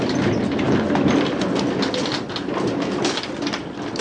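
Resort trolley running along its track: a steady rumble of steel wheels on the rails, with frequent clicks and rattles throughout.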